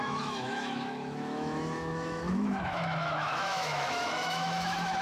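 Mazda Miata's four-cylinder engine running at high revs through a drift, heard from inside the cabin, with the tyres sliding and skidding on the asphalt, louder from about halfway in.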